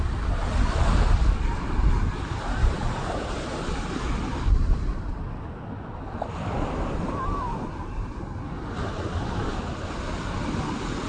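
Small waves breaking and washing up onto a sandy shore, with wind buffeting the microphone.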